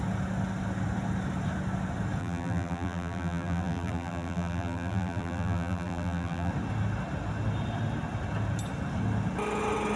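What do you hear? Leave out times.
Diesel engine of a SANY STC 600 truck crane running steadily.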